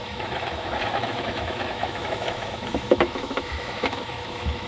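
A white plastic sack crackling and flapping as it is waved around and against a horse, with a few sharp snaps about three seconds in and once more a second later, over a steady faint hum.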